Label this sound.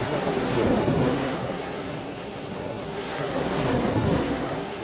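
ocean waves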